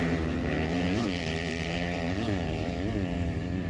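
Off-road vehicle engine running, giving four short throttle blips, each a quick rise and fall in pitch.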